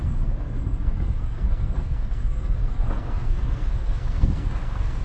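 Steady low rumble of a motor vehicle running and moving, with a few faint knocks.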